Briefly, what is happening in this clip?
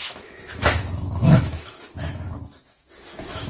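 Two corgis growling and grunting in play in short low bursts while they tug and dig at a blanket, with scratching and rustling of the fabric and the dog bed.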